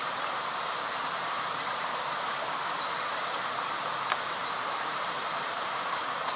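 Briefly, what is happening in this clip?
Steady outdoor hiss of insects and ambience, with a very high-pitched insect call.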